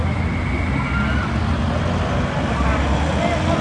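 Steady road traffic rumble, with faint indistinct voices in the background.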